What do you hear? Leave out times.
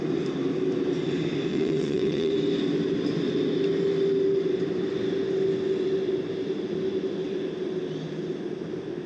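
Steady hum of road traffic, with a Melbourne D1-class tram passing along the road.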